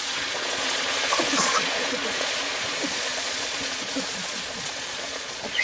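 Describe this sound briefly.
Wheat flatbread deep-frying in hot oil in an iron wok.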